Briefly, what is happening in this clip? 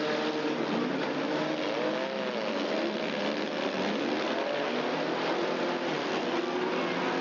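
Many demolition-derby cars' engines running and revving together, their pitches rising and falling and overlapping as the cars accelerate and ram one another.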